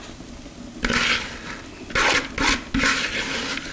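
Grated cabbage being tipped and pushed by hand from a plastic bowl into a metal pan: several short rustling, scraping bursts starting about a second in, with a couple of light knocks.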